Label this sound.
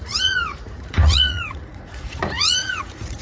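kitten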